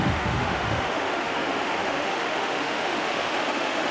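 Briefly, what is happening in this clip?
Steady rushing of river rapids, an even roar of water without a break.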